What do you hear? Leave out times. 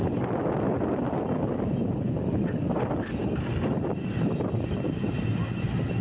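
Car engine running with road and wind noise, heard from inside the moving car.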